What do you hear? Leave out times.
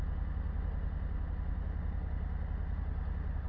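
Harley-Davidson Low Rider S's Milwaukee-Eight V-twin running steadily under way at low road speed.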